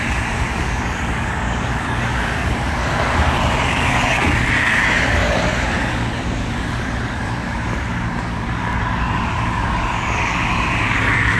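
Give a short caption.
Road traffic passing on a wet road, tyres hissing, over a steady low wind rumble on the microphone.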